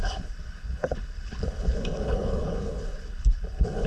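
Muffled underwater noise of a diver swimming through a cave, picked up inside the camera housing: a steady low rumble, a sharp click about a second in, and two heavy low thumps near the end.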